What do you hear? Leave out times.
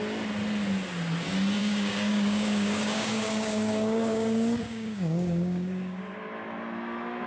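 Renault Clio 3 RS rally car's 2.0-litre four-cylinder engine driven hard through bends, its note rising under acceleration and dropping on lifts and downshifts, over and over. The loudness jumps between passes.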